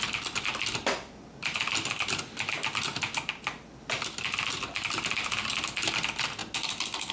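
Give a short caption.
Fast typing on a computer keyboard.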